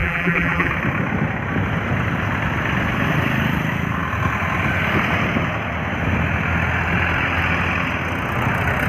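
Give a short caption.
Several diesel farm tractors running steadily as they drive past in a line, their engines overlapping in a continuous drone.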